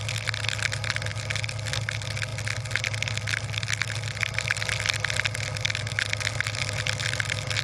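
Harley-Davidson Breakout's V-twin engine running at a steady speed on the road, with a constant hiss of rain and wind and many small sharp ticks of raindrops striking the bike-mounted camera.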